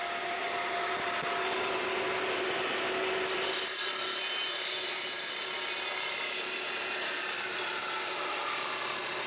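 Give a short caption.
Table circular saw running steadily and cutting through wooden blocks, a continuous hum under the rasp of the blade in the wood.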